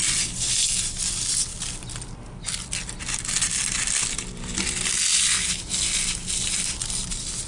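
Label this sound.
dried roses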